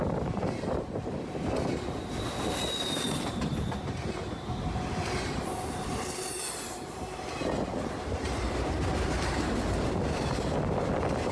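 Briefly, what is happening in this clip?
Intermodal freight train's double-stack well cars rolling past close by, wheels clattering steadily over the rail joints. Several brief high-pitched wheel squeals cut through the rumble.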